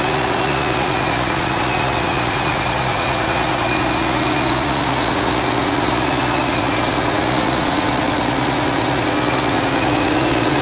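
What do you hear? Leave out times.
Diesel engine of an Oshkosh HET M1070 8x8 heavy truck idling steadily.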